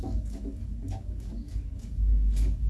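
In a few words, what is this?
water tap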